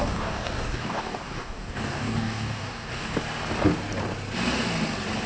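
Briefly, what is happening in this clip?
Car engines running at low speed on a snowy gravel road, their pitch wandering a little, with scattered clicks and knocks.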